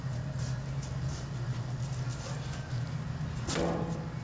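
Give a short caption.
Steady low mechanical hum.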